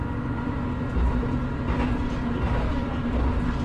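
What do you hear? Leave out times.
Diesel railcar running along the track, heard from the cab.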